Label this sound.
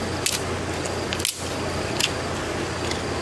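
sticks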